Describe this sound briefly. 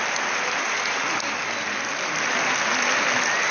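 Large concert-hall audience applauding steadily.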